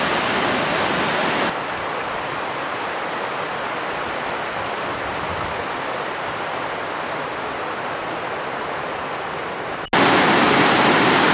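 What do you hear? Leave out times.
Waterfall rushing: a steady wash of falling water.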